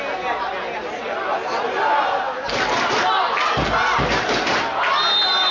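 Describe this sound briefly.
Several young players and people around the pitch talking and shouting over one another, a dense babble of voices.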